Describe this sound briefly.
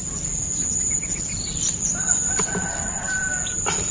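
Steady high-pitched insect chirring.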